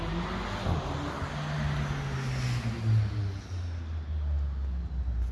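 A vehicle passing by: a rush of engine and road noise swells to its loudest around the middle and then eases off, over a low steady hum.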